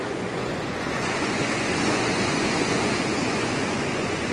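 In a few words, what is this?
ocean surf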